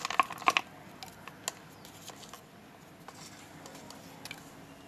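Sticky slime being stirred with a plastic straw in a thin plastic cup: a quick run of clicks and crackles in the first second, one more click a little later, then only faint room tone.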